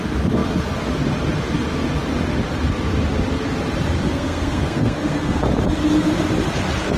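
Berlin S-Bahn electric train pulling out along the platform: a steady low rumble of its running gear and motors, with a faint hum and a few sharp clicks near the end.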